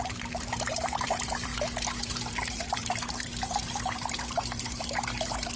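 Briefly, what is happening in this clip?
Water from a small garden wall fountain trickling and splashing into its basin, steady throughout, over a faint steady low hum.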